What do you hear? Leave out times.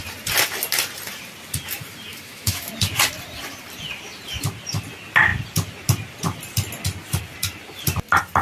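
Irregular sharp clicks and taps of hand food preparation on the ground: a curved bonti blade cutting raw chicken on a leaf and a hand stone working garlic on a grinding slab.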